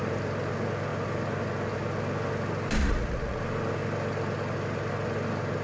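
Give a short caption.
A few sharp knocks of a pen and hand against a wooden tabletop while drawing.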